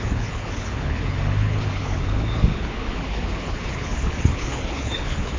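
City street background: a steady low traffic rumble, with a vehicle engine hum swelling about one and a half seconds in, and faint bird chirps over it.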